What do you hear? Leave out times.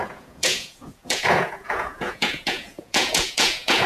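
Chalk writing on a chalkboard.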